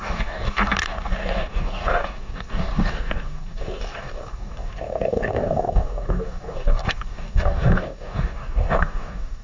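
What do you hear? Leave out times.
Water gurgling and sloshing around a diver's camera, underwater and at the surface beside a boat hull, coming and going in irregular swells with a few sharp clicks.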